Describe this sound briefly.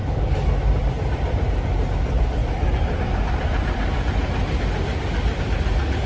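Steady low rumble of road traffic and vehicle engines, with faint voices in the background.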